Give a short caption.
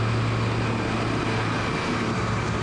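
Tractor diesel engines running in a steady, loud low drone that starts abruptly and holds throughout.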